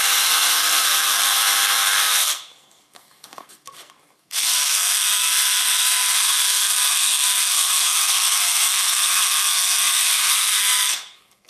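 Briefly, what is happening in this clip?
DeWalt XR cordless jigsaw running in a Speed-Cope coping jig, cutting a coped end on a baseboard.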